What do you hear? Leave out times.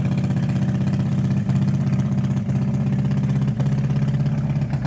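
Dnepr MT10-36 650 cc flat-twin motorcycle engine in a go-kart, idling steadily with no revving.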